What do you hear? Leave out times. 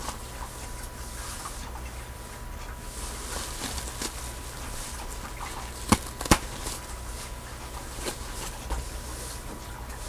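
Hands changing a disposable diaper on a doll.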